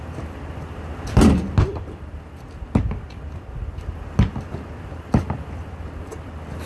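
A basketball thudding on a hard court, about six sharp separate hits at uneven spacing, the loudest a double hit about a second in.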